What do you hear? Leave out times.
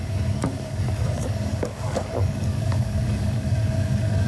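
Main gas burner of a State Select 50-gallon water heater burning steadily with a low rumble after the thermostat has been turned up, showing the gas valve open and the relit pilot holding.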